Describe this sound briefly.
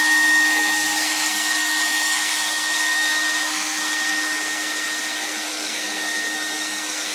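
A few light handling knocks.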